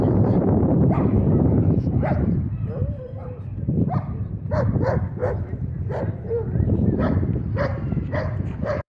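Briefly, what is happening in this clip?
Dogs barking in short repeated calls, with voices talking in the background.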